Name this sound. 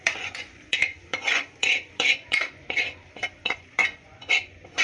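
spoon on pan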